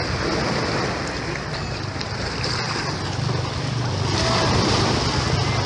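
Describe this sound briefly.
Small sea waves washing against a rocky shoreline.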